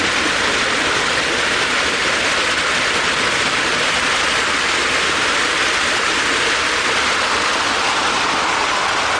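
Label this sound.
stream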